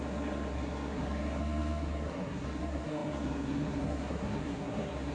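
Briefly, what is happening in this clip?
Self-propelled forage harvester running steadily under load while chopping, a constant machine hum with a deeper engine rumble that swells and dips.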